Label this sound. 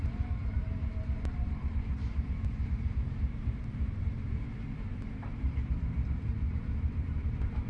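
rumble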